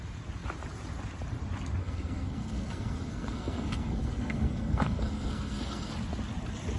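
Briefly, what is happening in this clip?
Outdoor ambience of a steady low rumble, mostly wind on the microphone.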